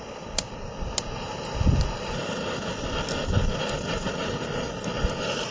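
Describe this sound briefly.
Small backpacking stove burner running with a steady hiss under a metal cup, with sharp crackles from a campfire and a few low handling thumps.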